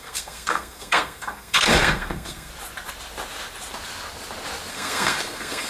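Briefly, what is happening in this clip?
Keys jangling in loose bursts as a person walks and handles things.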